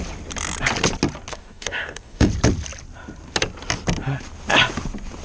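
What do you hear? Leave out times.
Irregular knocks, clicks and rattles of a paddle and fishing gear against the plastic hull of an Ocean Kayak Trident 13 as the paddle is shifted.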